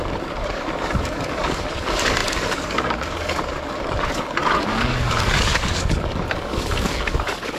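Enduro motorcycle freewheeling downhill with its engine shut off because its cooling fan isn't working: tyres rolling and rattling over the rough track, with bushes brushing and scraping along the bike.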